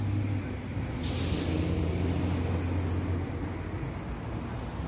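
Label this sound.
traffic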